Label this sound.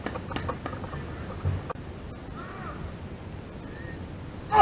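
whistle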